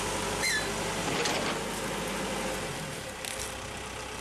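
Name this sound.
excavator engine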